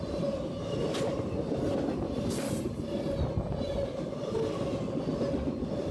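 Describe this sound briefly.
Freight cars of a fast CSX freight train rolling past close by: a loud, steady wheel-on-rail rumble with a steady high ringing tone and sharp clacks now and then.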